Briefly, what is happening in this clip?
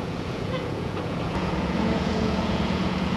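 Monighan 9W walking dragline's machinery running steadily under load while the full bucket hangs on its hoist chains.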